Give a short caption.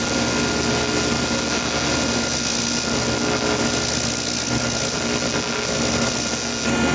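AC TIG welder on aluminum.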